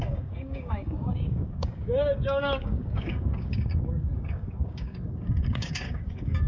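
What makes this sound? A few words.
voices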